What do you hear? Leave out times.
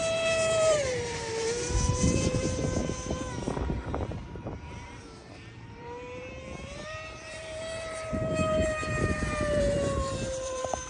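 E-flite Viper 90mm electric ducted fan jet whining as it flies past.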